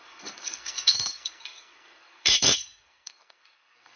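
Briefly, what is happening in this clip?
Miniature stainless-steel bowls clinking and ringing as they are set down and nested inside one another, in three bouts.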